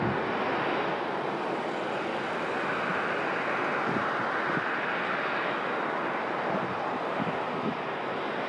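Boeing 777-200's twin turbofan engines running as the jet taxis on the runway: a steady rushing jet noise. The sound changes abruptly near the end.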